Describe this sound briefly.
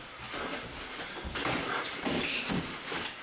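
Boxing gloves landing in light Muay Thai sparring: an irregular run of thuds and slaps.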